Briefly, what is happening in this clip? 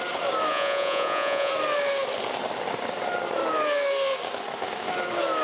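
Several open-wheel race cars' V8 engines at high revs passing one after another, their engine notes falling in pitch again and again as they go by.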